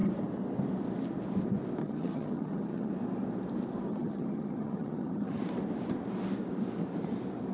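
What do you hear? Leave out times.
Steady low rumble on open water.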